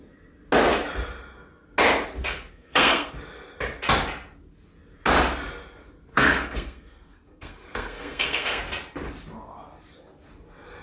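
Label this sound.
body manipulation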